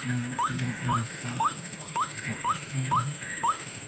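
White-breasted waterhen (ruak-ruak) calling: a short rising note repeated about twice a second, with lower notes between.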